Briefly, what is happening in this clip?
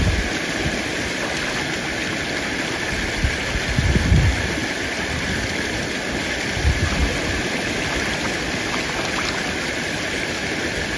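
Steady rush of flowing water around a flock of mallard ducks.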